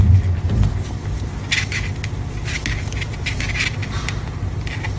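Knitting needles working stitches: faint, scattered ticks and light scrapes as the needle tips meet and slide through the yarn, with a soft low bump near the start.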